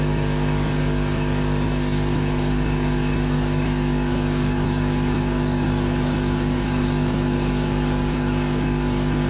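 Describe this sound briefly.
Steady electrical hum and hiss from a nest camera's audio feed, several fixed low tones with a thin high whine above, unchanging throughout; no bird calls.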